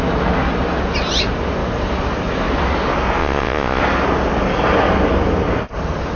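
Small bird chirping twice, two short high calls about six seconds apart, over a steady rushing background noise.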